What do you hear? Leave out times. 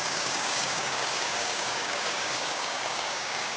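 Electric model trains running on their track: a steady rolling rumble of wheels on the rails over a low steady hum.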